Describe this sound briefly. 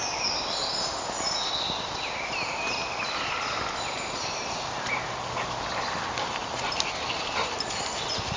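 Footsteps of a person walking on a muddy woodland path, with birds singing around.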